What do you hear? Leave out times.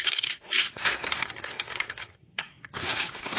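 Dry snacks and gummy candies poured into the hard plastic compartments of a snack serving tray, clattering and rattling in long runs of small hits.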